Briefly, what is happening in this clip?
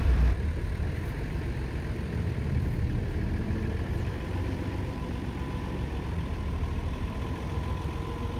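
Large old Hyster forklift's engine running steadily with a low rumble.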